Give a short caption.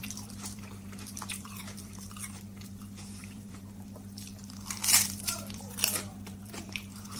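Iceberg lettuce being bitten and chewed.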